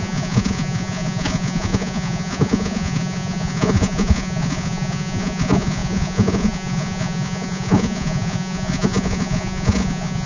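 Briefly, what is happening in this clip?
Sliced garlic frying in oil with a steady sizzle.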